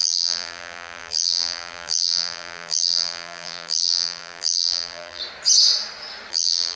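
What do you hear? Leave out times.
A sparrow chirping.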